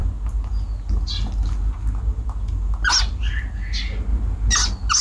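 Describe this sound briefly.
Great grey owl chick calling while it is hand-fed.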